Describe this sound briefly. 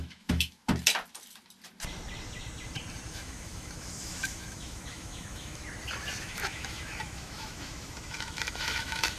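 A series of sharp knocks as a hoe strikes the earth of a pit in a small, enclosed dug-out room.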